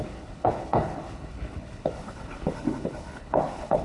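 Chalk writing on a blackboard: irregular sharp taps as strokes start, with faint scratching between them; the strongest taps come about a second in and near three and a half seconds.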